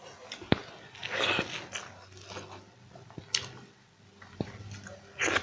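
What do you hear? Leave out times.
Close-miked sounds of a man eating rice, dal and greens by hand: chewing and wet lip smacks, with a few sharp clicks.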